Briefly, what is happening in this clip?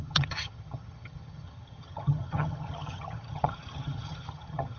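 Kayak paddling: paddle blades dipping and splashing, with knocks of the paddle shaft against the plastic hull over a steady low hum.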